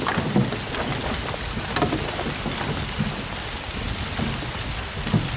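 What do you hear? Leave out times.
Broken lake ice clinking and crackling as pieces knock together and against a canoe, irregular sharp clicks and knocks over a steady wash of water.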